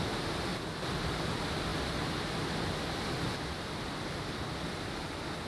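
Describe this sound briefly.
Steady rush of fast-flowing water, an even hiss with no breaks.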